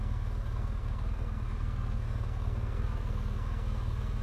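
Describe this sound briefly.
Motorcycle engine idling steadily, an even low pulsing rumble.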